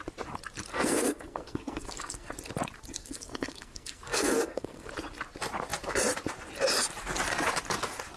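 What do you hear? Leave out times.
Close-miked eating of spicy instant noodles.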